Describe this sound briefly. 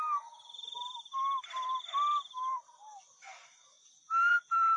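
A person whistling a tune in short, breathy notes that step up and down in pitch.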